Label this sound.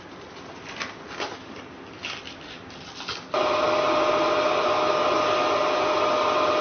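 air flow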